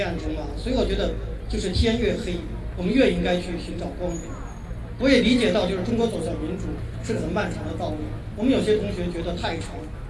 National Chiang Kai-shek Memorial Hall, Taipei - Speech
Wang Dan, a leader of the Chinese democracy movement, was one of the most visible of the student leaders in the Tiananmen Square protests of 1989., Sony PCM D50 + Soundman OKM II
4 June 2013, ~20:00